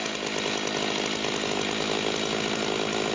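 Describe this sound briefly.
Chainsaw cutting through a log at full throttle.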